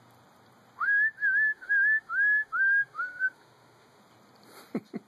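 A person whistling six short notes in quick succession, each sliding up and then holding, to call a puppy. A few quick, short, low sounds follow near the end.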